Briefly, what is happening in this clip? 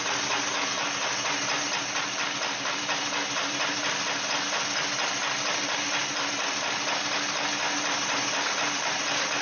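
Hightex 733BP automated spiral sewing machine running steadily, its needle punching through a thick stack of stiff sisal buffing-wheel cloth in a fast, even stitching rhythm over a steady motor hum.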